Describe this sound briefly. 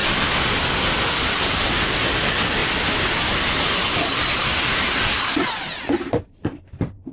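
A few light knocks and handling clicks.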